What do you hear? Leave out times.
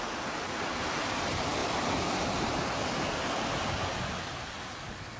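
Sea surf washing onto a beach.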